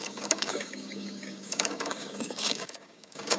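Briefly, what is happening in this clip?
Pipe wrenches clinking and scraping on threaded metal pipe fittings: irregular sharp metallic clicks in clusters with short pauses, as a leaking joint on the hot water line is tightened.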